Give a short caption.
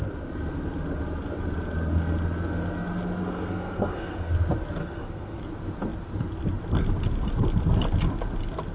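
Car driving, heard from inside the cabin: a steady low rumble of road and engine noise.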